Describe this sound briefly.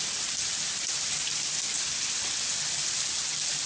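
Steady slow rain falling, an even hiss, with a few sharp drops of water ticking close by now and then.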